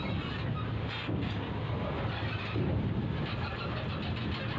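Heavy logistics truck's diesel engine running steadily as the truck drives up the steel loading ramp onto a ferry, a continuous loud low rumble.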